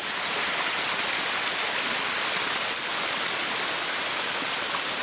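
Waterfall pouring down a rock face, a steady loud rush of falling water that swells in the first moment and then holds even.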